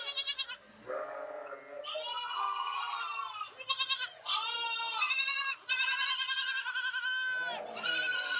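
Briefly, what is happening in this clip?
Goats bleating over and over, a run of about eight quavering bleats with hardly a gap between them.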